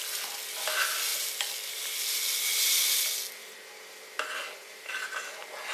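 Roasted wheat vermicelli sliding off a plate into a pot of boiling milk with a rustling hiss that stops about three and a half seconds in. Then a metal ladle stirs it in, clicking and scraping against the metal pot.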